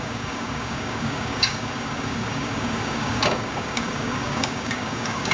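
A metal serving utensil scraping and clinking against a glass baking dish as meatloaf is lifted out, with a few sharp clinks, over the steady hum of a room air conditioner.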